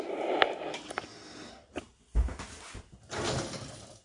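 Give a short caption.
Whirlpool WFO3P33DLXUK dishwasher's door and racks being handled after the cycle.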